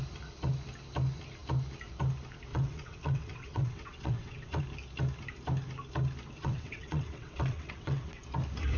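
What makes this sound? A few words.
hot air engine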